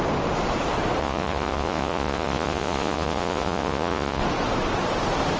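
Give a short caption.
Sea surf breaking and washing up a sandy beach: a steady rushing noise that swells and eases slightly.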